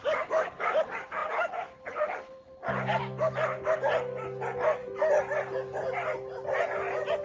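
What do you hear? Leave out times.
Several dogs fighting.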